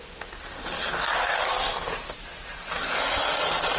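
Pencil drawing long lines along a rocket body tube, guided by an aluminum angle: a soft scratching stroke about a second in, lasting over a second, and a second stroke starting near three seconds.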